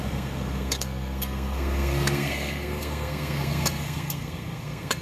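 A motor vehicle's engine running close by, swelling to its loudest about halfway through and then fading away, as a vehicle passing. A few sharp metallic clinks, like utensils against a steel bowl, come through on top.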